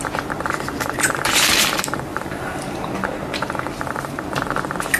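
Packaging crinkling briefly about one and a half seconds in, over a steady faint crackle.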